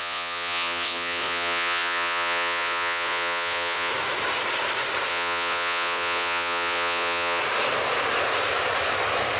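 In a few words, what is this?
jet airliner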